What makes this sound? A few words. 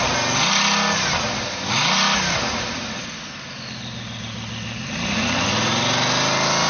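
car engine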